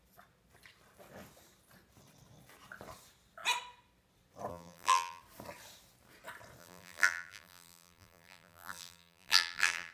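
Puppy barking up at a bigger dog in short, high yaps, a handful spread out and three in quick succession near the end, with lower grumbling sounds between them.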